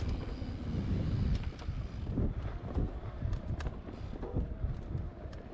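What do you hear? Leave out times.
Electric mountain bike ridden along a dirt trail: tyres rumbling over the ground, wind on the microphone, and the bike rattling with many scattered clicks and knocks.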